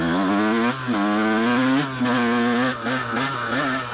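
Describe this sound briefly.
Honda CR125's single-cylinder two-stroke engine, heard from the rider's helmet, revving up and down over and over as the throttle is opened and closed on a trail ride.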